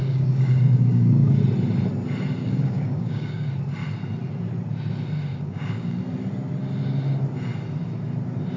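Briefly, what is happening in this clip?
Steady low rumble of a car's engine and tyres heard from inside the cabin in slow traffic, with engines of passing vehicles and motorcycles rising and fading.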